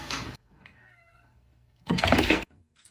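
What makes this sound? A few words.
cat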